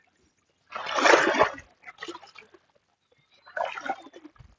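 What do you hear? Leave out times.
A person wading through shallow river water.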